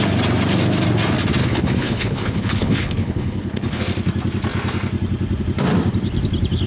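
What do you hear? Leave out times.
Pickup trucks towing trailers driving slowly past close by, engines running and tyres on gravel.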